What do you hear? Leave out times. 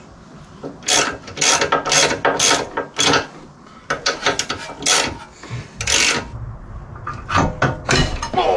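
Hand tools clicking and knocking on metal at a truck's front axle and hub.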